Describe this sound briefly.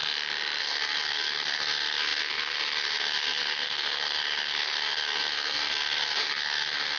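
Electric dog grooming clippers buzzing steadily as they are run through a wet West Highland white terrier's coat.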